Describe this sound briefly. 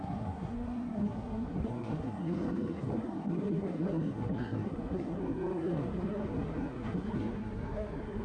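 Interior sound of a JR East 209 series 500-subseries motor car's GTO-thyristor VVVF inverter as the train pulls away and accelerates.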